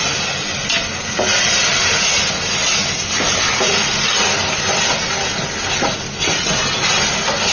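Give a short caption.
Chopped colocasia (alu) leaves sizzling loudly in hot oil and masala paste in a steel pot.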